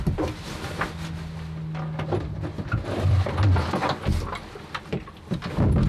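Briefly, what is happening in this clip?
Rustling and irregular knocks of boots, clothing and camping gear being handled and packed up.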